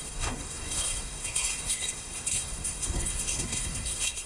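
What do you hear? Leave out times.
Heavy rain pouring down as a steady hiss, with many quick, light metallic clinks and ticks sounding over it.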